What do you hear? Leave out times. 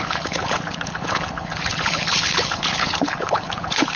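Irregular splashing and squelching of hands and feet working in shallow muddy water, with many short sharp splashes, over a steady hum.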